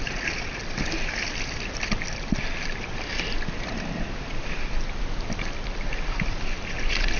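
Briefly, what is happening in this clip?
Sea water sloshing and lapping against a kayak's hull, with scattered small knocks.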